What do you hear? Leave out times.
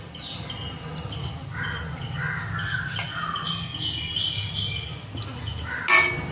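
Birds chirping and calling over and over in short falling notes.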